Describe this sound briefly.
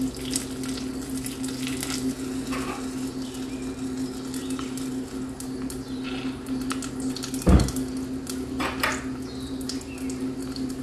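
Butter melting with brown sugar and honey in a stainless steel saucepan, sizzling faintly over a steady low hum.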